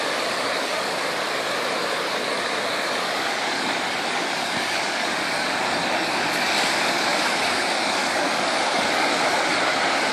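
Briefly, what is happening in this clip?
Ocean surf washing over and around shoreline rocks: a steady rush of water noise without distinct breaks.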